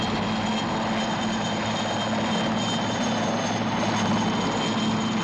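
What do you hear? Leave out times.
A formation of Gazelle and Scout turbine military helicopters flying past low, their rotors and engines running with a steady high whine.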